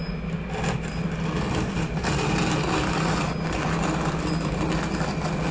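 Steel trowel scraping thin-set mortar across the back of a floor tile, a rough scraping noise loudest from about one and a half to three seconds in, over a steady low hum.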